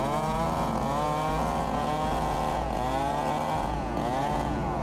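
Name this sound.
chainsaw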